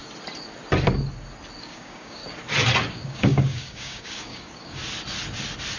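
A paper towel rubbing tung oil along a bare wooden tool handle in repeated back-and-forth strokes, with a few sudden knocks about one and three seconds in as the handle is shifted on the table.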